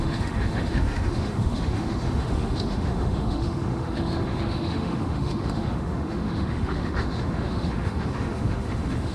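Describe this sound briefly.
Birds calling outdoors: many short calls scattered throughout, over a steady low hum and rumble of distant traffic.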